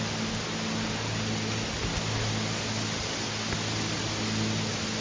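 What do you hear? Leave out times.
Steady hiss of wind through the bare hardwood trees.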